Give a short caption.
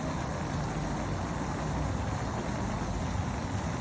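Large crowd applauding steadily, a dense continuous clatter of many hands clapping.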